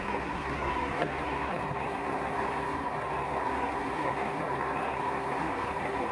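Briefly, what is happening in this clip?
Diesel railcar's engine idling steadily while the train stands at the station platform.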